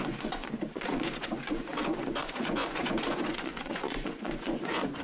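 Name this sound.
bunk bed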